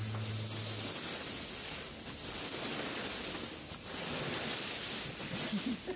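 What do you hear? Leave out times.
Rake dragging through dry fallen leaves on bare earth, a rustling scrape repeated stroke after stroke.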